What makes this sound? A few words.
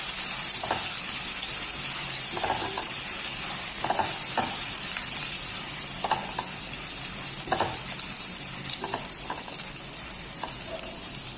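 frying garlic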